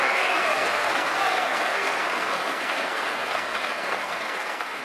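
Large theatre audience applauding, the applause slowly dying away.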